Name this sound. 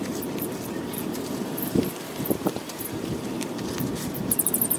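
knife chopping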